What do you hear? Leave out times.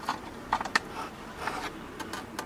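Irregular light clicks and plastic taps from handling an instrument cluster and its wiring connector, which is not going in as expected, with cloth brushing close to the microphone.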